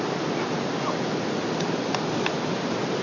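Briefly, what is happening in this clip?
Wind buffeting the microphone over the steady rush of ocean surf.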